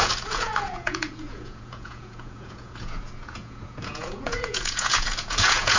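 Foil trading-card pack wrapper crinkling and tearing as it is handled and ripped open. The loudest crackling comes right at the start and again about six seconds in.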